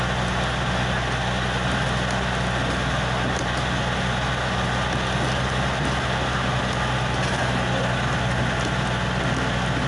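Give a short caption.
Heritage train running, heard from an open carriage window.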